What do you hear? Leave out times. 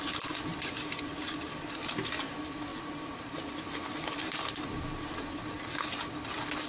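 Thin 50 g origami paper crinkling and crackling as fingers fold it and press in creases: scattered, irregular soft ticks and rustles over a faint steady hum.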